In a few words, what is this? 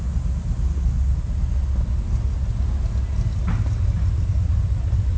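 rumble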